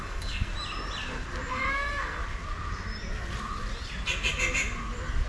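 Birds calling in the surrounding trees: short whistled chirps and rising-and-falling notes, with a brief harsh rattling call about four and a half seconds in.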